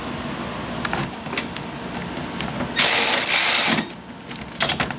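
Cordless ratchet running in one burst of about a second, snugging down a strut top mount nut, followed by a few light clicks.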